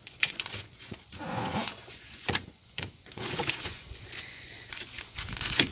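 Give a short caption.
Hands working a plastic wiring-harness connector and its corrugated plastic loom: a busy string of sharp plastic clicks mixed with rustling and scraping.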